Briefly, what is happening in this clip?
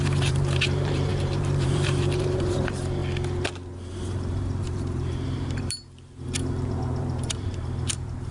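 Cigarette pack being handled with a run of small crinkling clicks.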